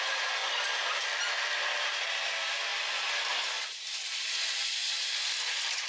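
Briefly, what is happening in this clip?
Bobcat skid-steer loader's engine running steadily as the machine drives and works close by.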